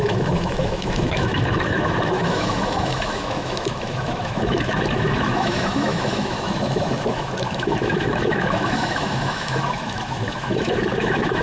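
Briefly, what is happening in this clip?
Underwater sound of scuba divers breathing through their regulators.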